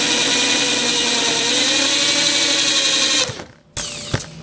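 Electric drill running at speed, boring a small pilot hole through a taped plexiglass (acrylic) sheet. Its whine stays steady, then dies away about three and a half seconds in, followed by two sharp knocks.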